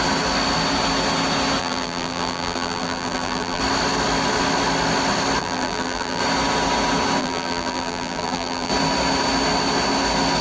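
CNC milling machine running with its spindle turning an edge finder: a steady mechanical hum with a constant high-pitched whine.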